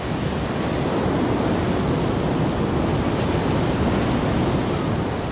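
Heavy ocean surf breaking against rocks, a steady rush of churning water.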